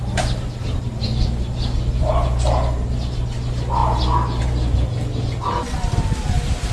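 Birds calling: scattered short high chirps and a few louder, lower calls in pairs. A low steady hum underneath stops about six seconds in.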